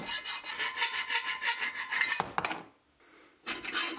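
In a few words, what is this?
hacksaw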